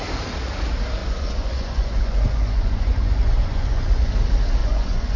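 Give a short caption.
Car engine and tyres heard from inside the cabin as an SUV drives through standing floodwater.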